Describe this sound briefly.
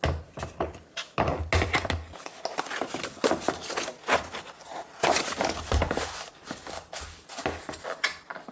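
Dishes and glassware clattering and clinking, with many short knocks.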